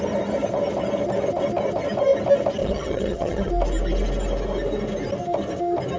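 Desktop vinyl cutter cutting a design: its motors whir as the rollers shuttle the vinyl sheet back and forth and the blade carriage moves, the pitch stepping up and down with small ticks.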